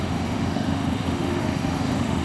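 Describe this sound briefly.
Fire-service equipment engines running steadily at a fire scene: a continuous low engine drone with no letup.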